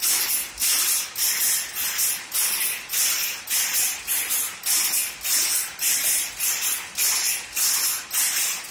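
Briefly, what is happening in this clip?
Pick-and-pick power loom with 4 x 4 shuttle boxes running.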